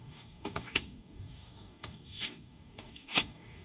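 Lenormand cards being handled: a few soft clicks and swishes as cards are slid off the deck and set down on fabric. The loudest click comes about three and a half seconds in.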